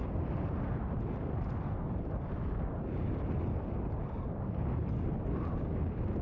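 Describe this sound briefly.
Steady rushing wind on the camera microphone mixed with the rumble of knobby tyres rolling over a dirt trail, as an enduro mountain bike descends at speed.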